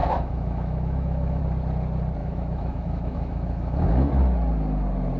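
Car engine idling steadily, then revved once about three and a half seconds in, the pitch rising and dropping back to idle.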